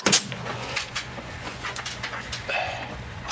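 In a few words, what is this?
nail gun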